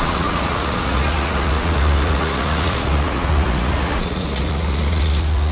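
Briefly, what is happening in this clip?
City street traffic: a steady deep rumble of passing cars and buses with tyre hiss.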